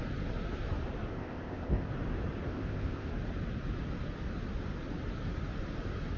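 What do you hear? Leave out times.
Heavy Atlantic surf breaking and washing onto a sandy beach, a steady, even rumble of waves with wind noise on the microphone.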